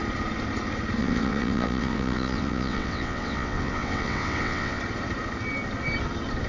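Motorcycle engines running at low speed, a steady rumble that stays at an even level throughout.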